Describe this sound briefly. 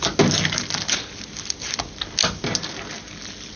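Glossy slime being poked, stretched and pressed by hand: irregular sharp clicks, pops and crackles as air pockets in the slime burst.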